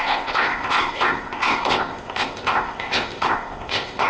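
Hand pump of a hydraulic shop engine hoist being stroked: a quick, even series of metallic clicks and clanks, about three a second, fading toward the end, as the hoist takes up the weight of an engine.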